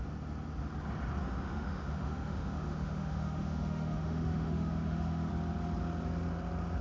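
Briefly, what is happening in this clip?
Race car engine heard from an onboard camera, running hard and steady on the oval.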